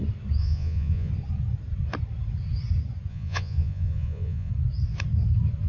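Steady low rumble on the microphone, with three sharp clicks spaced about a second and a half apart and faint high chirps repeating about once a second.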